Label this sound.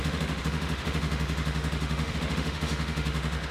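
ATV engine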